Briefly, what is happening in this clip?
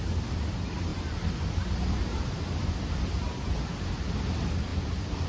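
Pagsanjan Falls pouring down, heard from inside the cave behind its curtain of water: a loud, steady rush of falling water.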